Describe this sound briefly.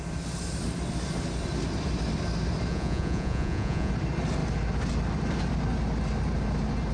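BNSF diesel locomotives sounding their multi-note horn in three blasts for the crossing.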